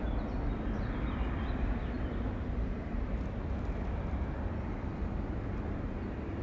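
Steady jet aircraft noise, a broad rumble that fades slightly toward the end.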